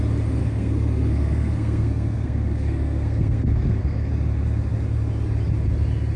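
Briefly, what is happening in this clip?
Steady low rumble.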